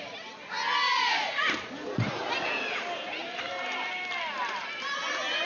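Ballpark crowd chatter and calls, with one sharp smack about two seconds in: a fast-pitch softball striking the batter.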